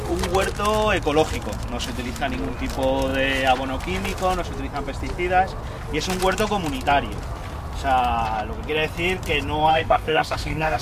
Pacífico Puente Abierto - Transecto - Huerto Adelfas